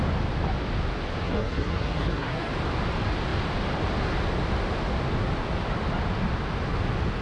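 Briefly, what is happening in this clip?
Ocean surf washing onto a beach in a steady rush, with wind rumbling on the microphone.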